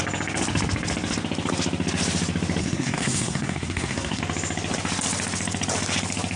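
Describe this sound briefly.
A small engine running steadily with a fast, even pulsing beat as it travels a rough forest trail, with scattered sharp clicks and snaps over it.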